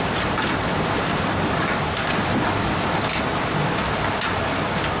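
A handful of faint, irregular clicks from a small screwdriver working the screw terminals of a metal-cased power supply as wires are fitted. The sharpest clicks come about three and four seconds in.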